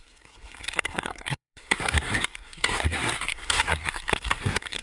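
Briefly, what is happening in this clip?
Seawater splashing and rushing over a wrist-mounted camera in the surf.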